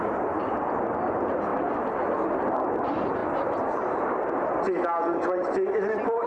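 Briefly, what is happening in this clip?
A formation of BAE Hawk T1 jets with Adour turbofan engines flying past, giving steady, loud jet engine noise.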